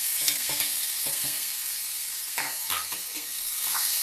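Spice paste sizzling in oil in a kadai as boiled jackfruit and potato pieces go in. A metal spatula scrapes and knocks against the pan while stirring.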